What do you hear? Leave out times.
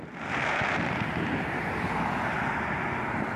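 Fireworks going off: scattered bangs and pops, at times several in quick succession, over steady background noise.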